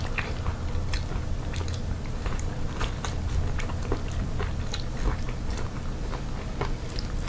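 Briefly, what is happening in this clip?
Biting and chewing corn on the cob, with many short crisp clicks and crunches as kernels are bitten off the cob.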